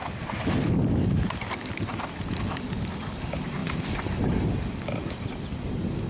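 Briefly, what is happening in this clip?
Horse cantering across grass.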